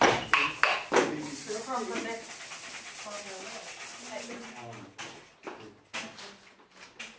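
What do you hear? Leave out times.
A group of dancers beating a fast, steady rhythm with their hands and feet.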